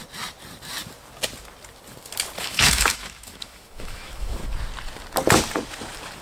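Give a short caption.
Deadwood being cut by hand with a blade.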